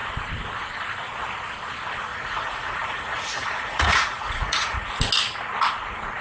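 A handful of sharp computer mouse and keyboard clicks, the loudest about four seconds in and four more over the next two seconds, over a steady low microphone hiss.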